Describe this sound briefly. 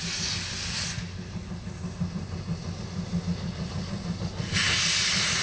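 C58 steam locomotive approaching and passing with steam hissing.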